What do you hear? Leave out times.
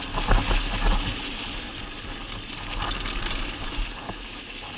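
Mountain bike rolling down a dry dirt and gravel trail: tyre noise on the dirt with the bike rattling and clicking over bumps.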